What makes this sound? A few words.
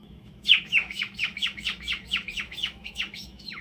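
human voice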